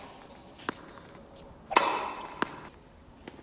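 A tennis rally on a hard court: four sharp knocks of the ball off rackets and the court surface, about one a second, the loudest about two seconds in.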